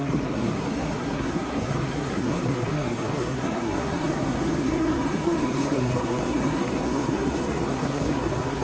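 Steady mechanical hum of a powered-up DMG Gildemeister CTX 510 eco CNC lathe, with a tone that strengthens about three and a half seconds in and eases off near the end, as its spindle runs.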